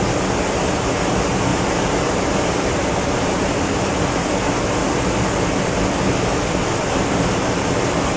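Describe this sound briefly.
Ōko Falls, a tall waterfall on Yakushima, plunging down a rock face into its pool: a steady, unbroken rush of falling water that spreads from low rumble to high hiss and never changes in level.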